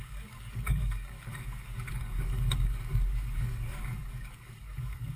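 Wind rumbling on the microphone and water rushing along the hull of a J/24 sailboat under sail, with a couple of sharp clicks.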